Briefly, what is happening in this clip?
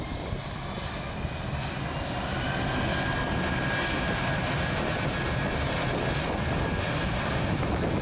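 Twin jet engines of a Jetstar Airbus A320-family airliner spooling up to takeoff power: a rising whine over a loud, steady roar.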